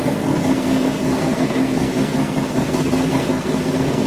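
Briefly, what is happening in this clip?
Rotary engine in a modified Lexus GS sedan idling steadily.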